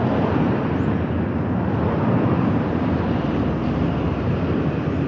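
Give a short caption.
Steady city road traffic, with engines running and vehicles passing close by now and then.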